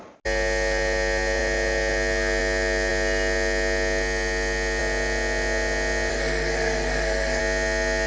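Steady electrical hum made of many held tones, with no rhythm or change in pitch, starting abruptly about half a second in.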